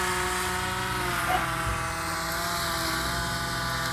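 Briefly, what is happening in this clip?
Small cordless 12-volt electric grass trimmer running while cutting lawn grass: a steady motor whine that dips briefly in pitch a few times as the head cuts into the grass.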